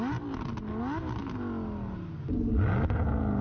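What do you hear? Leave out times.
Lamborghini Huracan LP610-4's V10 and Audi S7 Sportback's twin-turbo V8, both on catless valved Fi Exhaust systems, revved again and again while standing still, each rev sweeping up in pitch and dropping back.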